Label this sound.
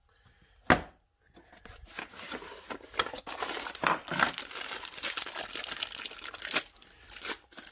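plastic bag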